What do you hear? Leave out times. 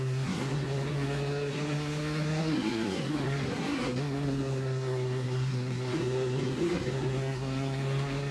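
Eight-cylinder racing engine heard from inside the caged cabin, driven hard on a circuit: its pitch climbs through the gears, drops back at each shift, and falls off sharply a few times when it slows for corners.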